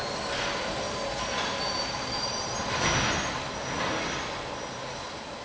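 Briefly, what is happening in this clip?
Electric transit vehicles running past: a steady high whine and squeal over a rumbling hum.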